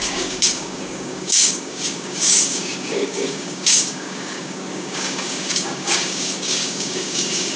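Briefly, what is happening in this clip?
Segmented tent poles of a Marmot Tungsten 2-person tent being handled and fitted together: irregular sharp clicks and clacks of the pole sections.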